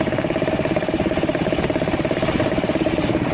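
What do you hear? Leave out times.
Homemade circular saw bench running steadily and ripping coconut wood lengthwise: a constant machine drone with the hiss of the blade cutting.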